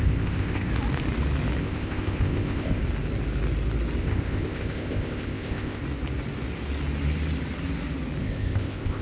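Steady rain with a heavy low rumble underneath, even throughout.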